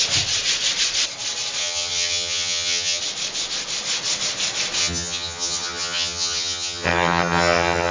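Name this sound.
steel wool scrubbing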